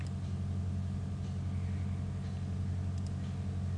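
Steady low hum in the background of a desk recording, with a few faint clicks.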